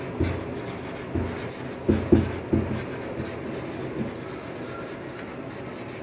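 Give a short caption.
Marker pen writing on a whiteboard: faint, irregular strokes and taps of the tip as words are written.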